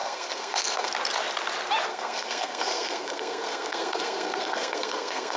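Thoroughbred horse moving over arena sand: soft, irregular hoofbeats with sharp clicks scattered through, bunched about half a second in and again about three and a half seconds in.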